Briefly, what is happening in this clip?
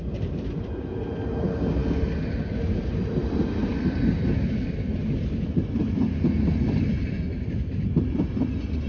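ČD CityElefant (class 471) double-deck electric multiple unit passing close by, with wheels rumbling and clattering on the rails and a high steady whine. The sound builds as the train nears.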